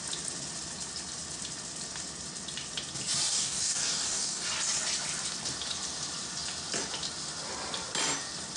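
Pork chops frying in a hot skillet, a steady sizzle that swells loudly for about a second around three and a half seconds in as the second chop goes into the pan. A short sharp clink about eight and a half seconds in.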